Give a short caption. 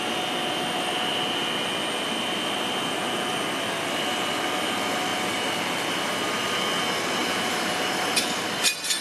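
PVC foam board extrusion line running.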